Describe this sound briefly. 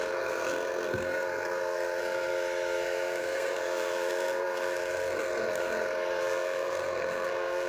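UM328 brushcutter engine running steadily at high speed while its 2.4 mm nylon line cuts grass down to the soil.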